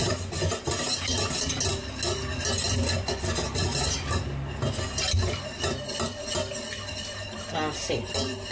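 Wire whisk stirring a béchamel in a stainless steel saucepan as milk is worked into the roux, its wires scraping and clinking against the pot in quick, repeated strokes. There is a louder knock about five seconds in.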